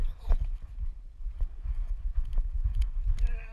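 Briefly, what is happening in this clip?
Handling noise from a GoPro strapped to a dog's back harness as the dog moves about: a constant low rumble with many sharp clicks and knocks.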